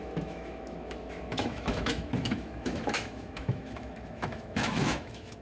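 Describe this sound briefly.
A house door and a glass storm door being opened and passed through.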